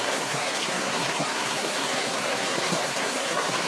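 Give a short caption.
Shallow, rocky mountain stream running over stones, a steady rush of water.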